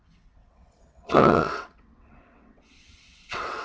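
Breath blown hard into a 3M half-face respirator while a hand covers its exhalation valve: a positive-pressure check of the mask's valve and seal. It comes as two rushes of air: a short loud puff about a second in, then a second one that starts softly and grows stronger near the end.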